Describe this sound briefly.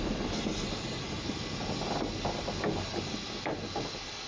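Narrow-gauge Ffestiniog Railway carriage running behind a steam locomotive.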